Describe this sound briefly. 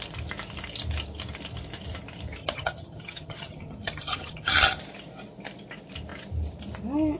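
Hot oil sizzling and popping in a frying pan around pieces of frying red snapper, with a metal spatula scraping and clicking against the pan a few times as the fish is lifted out.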